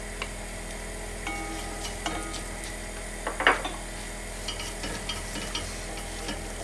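Wooden spoon stirring chopped onion and garlic in olive oil in an enamelled cast-iron casserole, with scattered taps and scrapes of the spoon on the pot and one sharper knock a little past halfway. The onions fry with a gentle sizzle over a low gas flame that is not yet hot enough to brown them.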